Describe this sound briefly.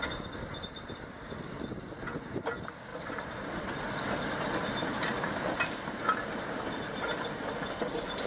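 Small diesel shunting locomotive, D2325, passing close while hauling a coach.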